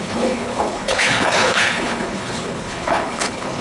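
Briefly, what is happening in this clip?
Wooden chess pieces set down on a wooden board and chess clock buttons pressed in quick blitz play: an irregular string of sharp clicks and knocks.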